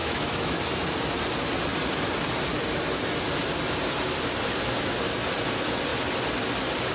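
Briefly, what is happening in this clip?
Jim Coleman WaterWizard 1.0 in-bay automatic car wash running, a loud, steady rush that holds even throughout.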